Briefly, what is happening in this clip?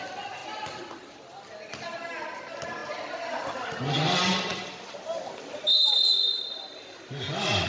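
Basketball game on a concrete court.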